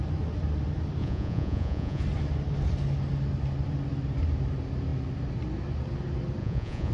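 Loud, steady low engine drone with a low hum and a faint, slightly wavering tone above it.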